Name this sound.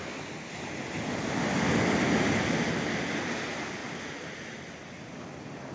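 sea waves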